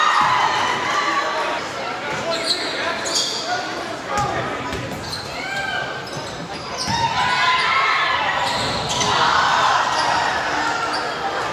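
Basketball bouncing on a hardwood gym floor during live play, with short sharp high sounds and shouting voices from players and crowd in a large, echoing gym.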